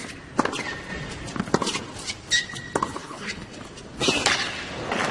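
Tennis rally on a hard court: sharp racket-on-ball hits and ball bounces every half second or so, with squeaks of players' shoes. Crowd applause swells up near the end as the point finishes.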